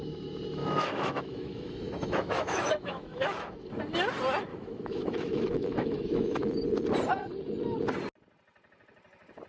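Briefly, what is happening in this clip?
Off-road buggy engine and ride noise, a dense steady rumble.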